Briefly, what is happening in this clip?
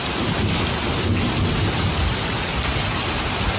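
Heavy rain mixed with hail pelting wet asphalt pavement, a steady hiss.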